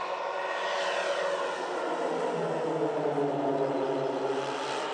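The many engines of a large RC scale Dornier Do-X model (twelve 10 cc OS engines) droning together as it flies past low. Their combined pitch drops about one to three seconds in.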